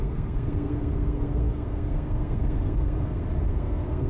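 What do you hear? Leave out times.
McLaren twin-turbo V8 heard from inside the cabin, running at low revs with steady road and tyre rumble.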